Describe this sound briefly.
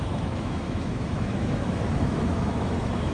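Steady low outdoor rumble.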